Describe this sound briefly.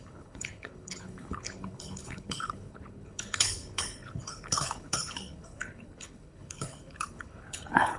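A person chewing and crunching with the mouth close to the microphone, eating rice with fried tofu. Irregular short clicks and crackles run throughout.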